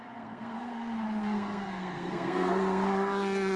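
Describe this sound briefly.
Peugeot 206 rally car engine revving hard up through the gears as it climbs the stage towards and past the camera.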